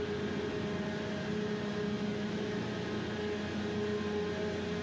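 Steady drone of ship engine-room machinery: a dense, even noise with a couple of steady humming tones underneath.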